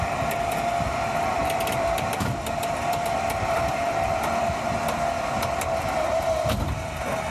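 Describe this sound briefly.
Electric cable winch running steadily under load, with a steady whine, drawing a motorcycle loading platform up onto a pickup's tailgate. A few light clicks are scattered through it.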